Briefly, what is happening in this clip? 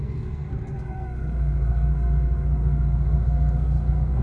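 Engine and drive rumble of an airport apron bus heard from inside the cabin as it drives across the apron.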